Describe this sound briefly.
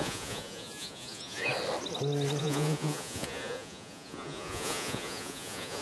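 Rustling and brushing through grass.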